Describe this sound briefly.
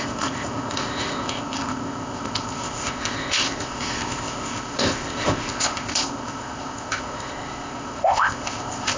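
Small camcorder parts and tools being handled during reassembly: scattered clicks and knocks of plastic pieces, with a few sharper knocks and one brief squeak, over a steady low hum.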